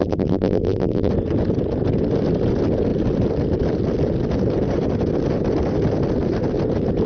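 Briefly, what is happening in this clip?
Motorcycle running at a steady cruising speed of about 80 km/h, its engine sound mixed with a steady rush of wind on the microphone.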